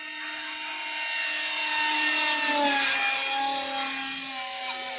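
Brushless electric motor and 6-inch propeller of a homemade foam RC plane whining as it flies past, growing louder to a peak about two and a half seconds in, its pitch dropping slightly as it passes, then fading.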